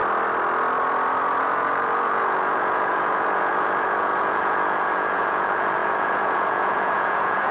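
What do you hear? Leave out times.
Skyteam Monkey 125's small single-cylinder four-stroke engine running as the motorcycle rides along, under steady heavy wind rush on the microphone.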